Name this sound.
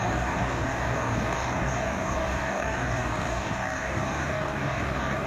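tractor engine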